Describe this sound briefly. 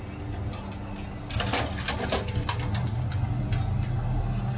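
Material handler's orange-peel grapple closing on and dragging scrap metal out of a trailer bin.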